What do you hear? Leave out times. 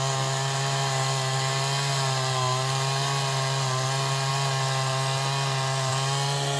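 Two-stroke chainsaw running at high revs, cutting lengthwise through a log.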